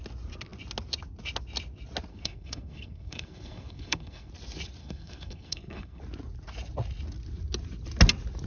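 Clicks and small rattles of plastic wiring connectors and seat-frame parts being handled and unclipped under a car seat, with one sharp click about seven and a half seconds in.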